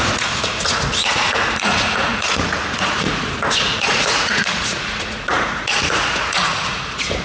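Table tennis rally: the celluloid ball clicking sharply off the players' bats and the table in a quick, even back-and-forth, two to three clicks a second throughout.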